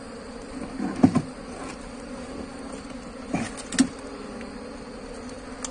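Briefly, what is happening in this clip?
Wild honeybees buzzing steadily in a swarm around their opened nest, with a few scattered knocks and taps.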